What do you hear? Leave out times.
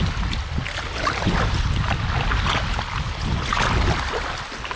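Small ripples of water lapping and splashing against a kayak's hull as it moves across calm lake water, with wind rumbling on the microphone.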